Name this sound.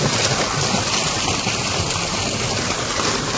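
fountain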